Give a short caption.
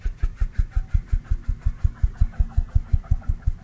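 Cake flour sifted through a stainless mesh sieve over a glass bowl. First come a few scattered clinks and knocks of metal on glass.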